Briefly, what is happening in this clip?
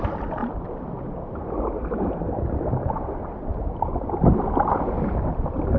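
Kayak paddle strokes: the blades dipping into calm sea water and splashing, one stroke after another at an uneven rhythm.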